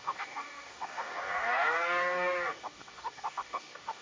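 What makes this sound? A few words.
cow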